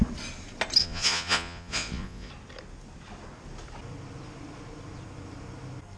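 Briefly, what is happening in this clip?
Clattering and knocks.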